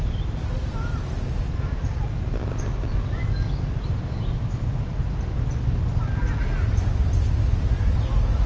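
Outdoor ambience: a steady low rumble of wind on the microphone, growing slightly louder toward the end, with scattered short, high bird chirps and calls.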